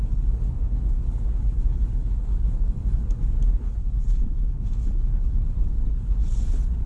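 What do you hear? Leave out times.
Steady low rumble of a car being driven, engine and road noise heard from inside the cabin.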